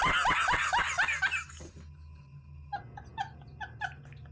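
A man laughing hard in rapid, loud 'ha-ha-ha' bursts, then after about two seconds breaking into quieter, higher, gasping bursts of laughter.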